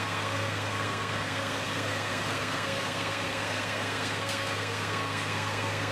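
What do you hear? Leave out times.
Steady machine hum of a TMR feed mixer wagon running as it unloads mixed fodder along the feed alley, with a few constant tones held over it.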